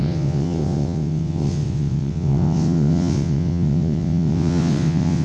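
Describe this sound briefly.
Several racing quads with single-cylinder four-stroke 450 engines lapping a dirt oval together, engines revving up and backing off through the turns so that their pitches rise and fall over one another.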